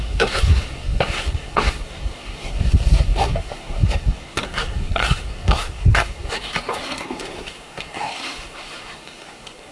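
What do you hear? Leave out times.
Steel trowel scraping and tapping wet mortar between cordwood log rounds: a run of short scrapes and knocks.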